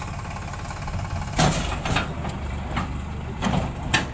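Tractor engine running steadily while its tipping trailer lifts and dumps a load of soil, with short bursts of clattering knocks about one and a half seconds in and again near the end as clods spill out of the bed.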